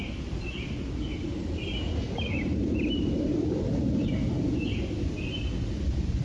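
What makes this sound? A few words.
airplane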